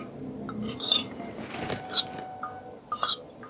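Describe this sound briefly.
About eight sharp, ringing clinks spaced irregularly, from hard baked-clay pieces, a spoon and the dish knocking together as they are handled.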